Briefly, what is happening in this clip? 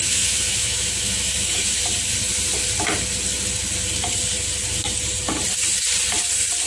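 Chopped nendran banana sizzling as it fries in ghee in a nonstick pan, with a steady sizzle and the light scraping ticks of a wooden spatula stirring the pieces.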